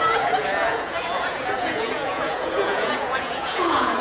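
Students chatting in a group, several voices overlapping into an indistinct babble with no single clear voice.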